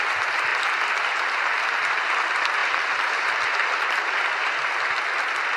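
Large audience applauding steadily, a dense even clapping.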